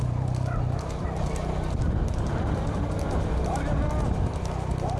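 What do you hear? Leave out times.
Racing horses trotting on asphalt, their hooves clip-clopping steadily as they pull light two-wheeled racing carts, over a constant low engine hum from the vehicle running ahead of them. Voices shout throughout.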